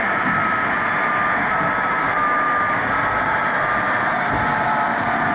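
Model steam locomotive running with a train of passenger coaches on a model railway: a steady running noise, with short faint tones recurring every second or so.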